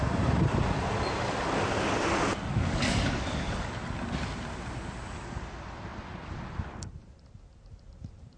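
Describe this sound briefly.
Road traffic noise.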